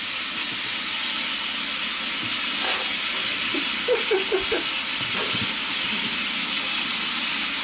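Bathroom sink tap running, a steady hiss of water, with a few short squeaky sounds about halfway through.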